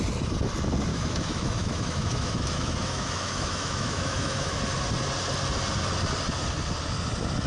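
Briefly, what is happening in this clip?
Caterpillar D5M crawler bulldozer's diesel engine running under load as the dozer pushes through brush and small trees, with branches cracking and snapping throughout.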